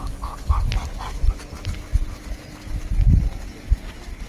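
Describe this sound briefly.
A litter of puppies suckling from their mother dog.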